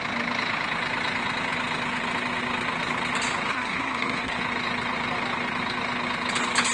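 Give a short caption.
Scania truck's diesel engine idling steadily.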